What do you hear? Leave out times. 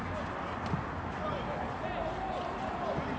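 Players' distant shouts and chatter over a steady low background hum on a football pitch.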